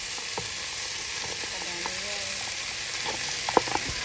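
Oil sizzling steadily in a hot pot as boiled beef pieces and fat are tipped onto sautéing onion, ginger and garlic. A few sharp knocks come near the end as a wooden spoon scrapes the meat out of a plastic container.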